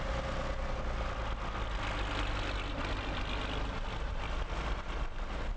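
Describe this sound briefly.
Ford tractor's diesel engine running steadily at low revs.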